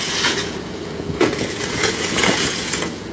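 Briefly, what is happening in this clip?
Concrete mixer truck running steadily, with a handful of sharp metal scrapes and clinks from shovels working wet concrete in wooden formwork.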